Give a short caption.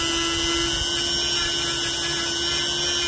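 Handheld rotary tool running at high speed with a steady high-pitched whine. Its pitch sags briefly several times as a tiny screw held in pliers is pressed against the spinning abrasive bit to clean it.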